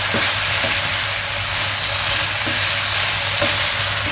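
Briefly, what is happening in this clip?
Chicken pieces sizzling in oil in a non-stick frying pan, their cooking water boiled off, while a wooden spatula stirs them with scattered light scrapes and taps.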